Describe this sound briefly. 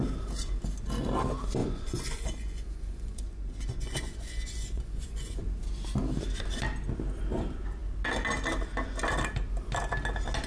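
Glassy, vitrified chunks of concrete heated to 1260 °C being handled on a thin metal plate: irregular clinks, taps and scrapes as the brittle pieces knock against each other and the plate, with a few sharper knocks, over a steady low hum.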